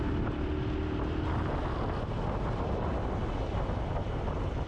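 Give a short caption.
Honda Super Cub C125's single-cylinder 125 cc engine and exhaust while riding, its pitch rising again and again as it accelerates through the gears.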